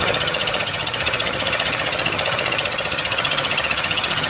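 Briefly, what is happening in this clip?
An engine running steadily close by, with a fast, even mechanical clatter.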